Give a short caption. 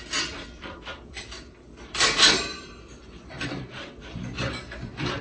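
Parts of a two-tier metal wire dish rack clinking and knocking together as the wire basket is fitted onto its curved frame: scattered light metallic clicks.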